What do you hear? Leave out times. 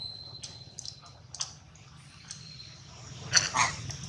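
Soft clicks and smacking sounds at close range from a long-tailed macaque mother and her clinging infant.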